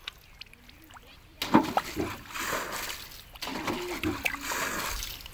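Bare hands squelching and splashing through wet mud and shallow water. It is faint at first, with a few soft clicks, then louder and more irregular from about one and a half seconds in.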